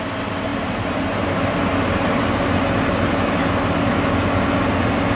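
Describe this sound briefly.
DE10 diesel-hydraulic locomotive running with a steady engine note.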